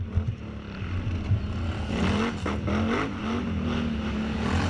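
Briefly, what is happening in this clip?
Twin-cylinder quad engine of over 550 cc, heard from onboard, revving up and falling back over and over as the throttle is worked. Sharp knocks and rattles are scattered through it.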